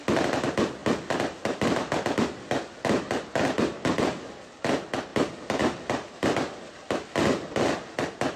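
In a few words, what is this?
fireworks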